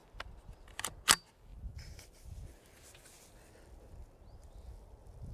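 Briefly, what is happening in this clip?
A few sharp metallic clicks and clacks from a Kidd Supergrade 10/22 rimfire rifle being handled and readied to fire.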